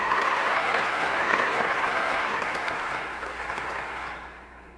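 Crowd applauding, starting abruptly, holding steady for about four seconds, then dying away.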